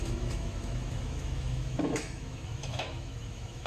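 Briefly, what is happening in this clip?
Clinks and knocks of kitchenware at a stainless steel pot on a gas stove.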